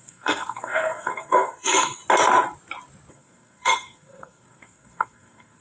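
Slotted metal spatula scraping and clanking against a stainless steel frying pan while stirring garlic and green chillies in butter. A quick run of scrapes and knocks comes in the first three seconds, with one more clank about four seconds in.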